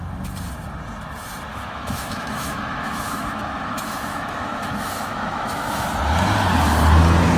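A car approaching along the street, its tyre and engine noise growing steadily louder, with the engine's low drone coming in strongly over the last couple of seconds as it passes close by.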